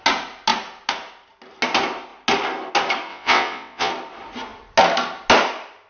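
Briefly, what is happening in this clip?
A hammer striking an upside-down black plastic food display tray over and over in a durability test of an unbreakable tray.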